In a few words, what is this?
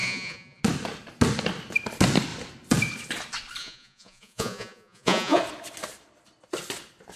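basketball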